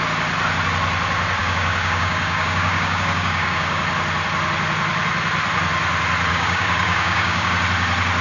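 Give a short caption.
A 2018 Triumph Bonneville Speedmaster's 1200 cc parallel-twin engine is heard.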